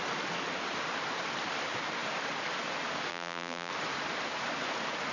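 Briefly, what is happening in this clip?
Steady rush of a rocky jungle stream pouring over boulders and small cascades.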